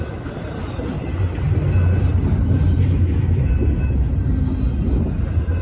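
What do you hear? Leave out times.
Double-stack intermodal container cars rolling past at a grade crossing: a steady heavy rumble that swells and eases as the cars go by, with wheels clicking over the rails.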